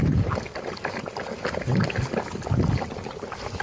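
A litter of puppies and adult dogs eating together from one pile of food: many small wet chewing and smacking sounds, with a louder low sound right at the start.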